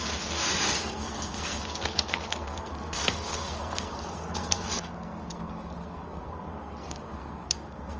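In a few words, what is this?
scissors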